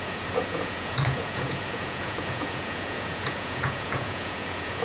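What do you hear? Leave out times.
Metal lock pick working the pins inside a MILA Evolution euro profile cylinder during single-pin picking: a few sharp, irregular clicks.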